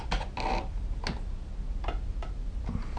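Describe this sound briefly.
Irregular light clicks and taps of needle-nose pliers and small parts as a Homelite chainsaw's chain brake linkage is taken apart.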